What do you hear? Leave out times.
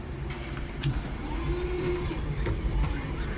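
5-ton electric forklift truck heard from inside its cab: its electric motors whine, rising and falling in pitch over and over, above a steady low rumble.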